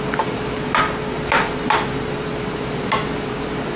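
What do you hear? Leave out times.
A metal spoon clinking against a ceramic plate and the pot as cubes of tofu are pushed off the plate into the broth.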